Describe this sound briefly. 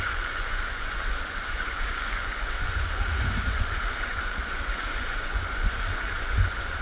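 Towing motorboat running at a steady pitch, with water rushing past the hull and wind buffeting the microphone in irregular low thumps.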